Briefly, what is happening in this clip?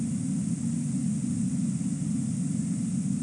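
Steady rush of fast-flowing river water: a constant low rumble with a hiss over it, with no chewing or other separate sounds standing out.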